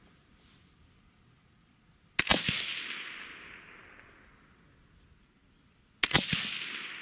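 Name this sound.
rifle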